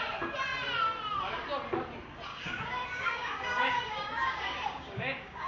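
Young children shouting and calling out to one another on a football pitch, several high voices overlapping.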